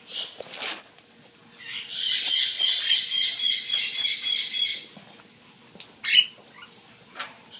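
African grey parrot calling: a couple of short chirps, then a high, rapid chattering trill lasting about three seconds, and one short squeak about six seconds in.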